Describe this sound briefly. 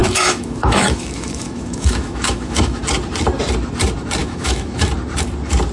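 Chef's knife chopping fresh parsley on a wooden cutting board.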